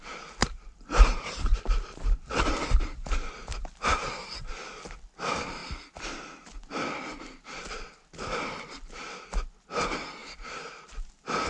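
A runner panting hard and rhythmically, about two breaths a second, with dull thuds of footfalls.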